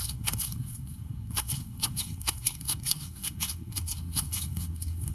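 Hand-held garden shears snipping through grass and weeds: a run of crisp snips, sparse at first, then about three a second from about one and a half seconds in.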